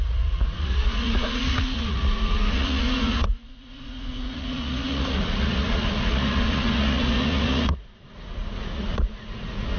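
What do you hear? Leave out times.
Yamaha YXZ1000R side-by-side's three-cylinder engine driving along under throttle, its note rising and falling. The sound dips briefly about half a dozen times as the throttle comes off, with wind noise on the open cab's microphone.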